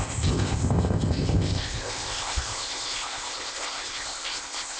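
Heavy rain pouring down with a steady hiss, with muddy runoff water rushing along a flooded street. A low rumble dies away about two seconds in.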